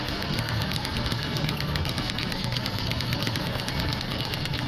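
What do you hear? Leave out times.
Speed bag being worked nonstop.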